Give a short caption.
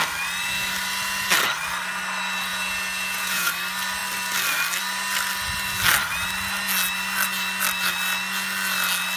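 Kobalt 80V cordless string trimmer fitted with a Badgerhead metal-reinforced blade head, its electric motor running with a steady whine. The pitch dips briefly each time the blades bite into woody stems of small saplings, with sharp ticks and cracks as they strike the brush.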